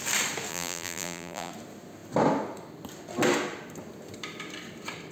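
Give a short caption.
Irregular knocks, clatter and rustling of objects being handled.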